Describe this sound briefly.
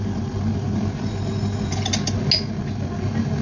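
Kitchen handling sounds: a metal teaspoon clinking against a glass mug and a stainless-steel milk frother jug being picked up and set down on the countertop, giving a scattered series of sharp clinks and knocks.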